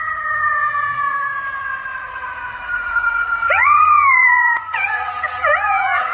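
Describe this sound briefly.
A siren sounds in one long, steady tone that slowly falls in pitch.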